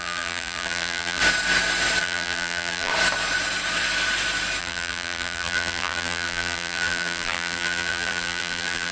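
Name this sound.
band saw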